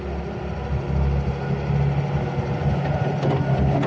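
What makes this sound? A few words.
skid steer engine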